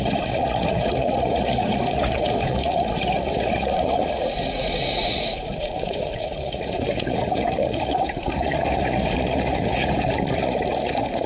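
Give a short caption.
Scuba diver breathing through a regulator underwater: bubbling exhaust that swells and fades, broken by five short hisses as the regulator delivers air on each inhale.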